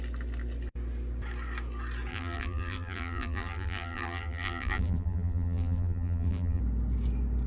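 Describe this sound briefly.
A run of kitchen sounds over a low steady hum. Water is poured into a ceramic mug, and a knife slices banana on a plate with light clicks.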